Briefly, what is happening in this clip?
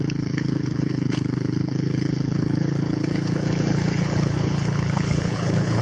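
Quad bike engine running steadily as it tows sledges, with its note dipping briefly a couple of times, over the hiss of sledge runners sliding on packed snow.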